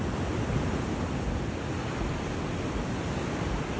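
Small ocean waves washing steadily onto a sandy beach, with a low rumble of wind on the microphone.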